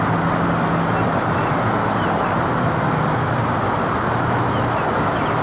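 Steady jet roar of a Boeing 777 airliner on final approach with its landing gear down, with a low hum underneath.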